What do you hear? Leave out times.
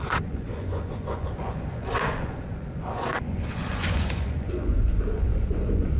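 Tools being handled on a workbench while leather is marked out.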